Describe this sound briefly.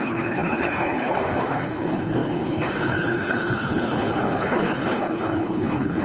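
Steel roller coaster train of the SheiKra B&M dive coaster running fast along its track after the vertical drop, a loud steady rushing roar.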